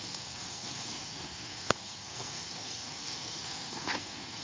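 Oxyacetylene welding torch flame hissing steadily as it melts the edges of a steel butt joint, with a single sharp click about two seconds in.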